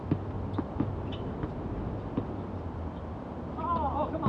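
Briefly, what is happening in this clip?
Basketball bouncing on an outdoor hard court.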